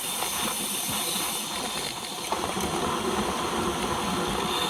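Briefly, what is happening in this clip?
Wind rushing over the microphone of a handlebar-mounted action camera on a road bike at race speed, mixed with tyre and road noise.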